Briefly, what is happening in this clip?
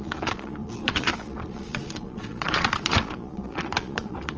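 Kitchen handling sounds: irregular light clicks and taps of utensils and dishes.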